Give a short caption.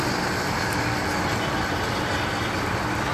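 Pakistan Railways passenger coaches rolling slowly past as the train pulls out, a steady rumble of wheels on the rails.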